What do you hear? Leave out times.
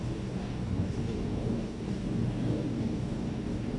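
Thunder rumbling on and off over a steady hiss of rain.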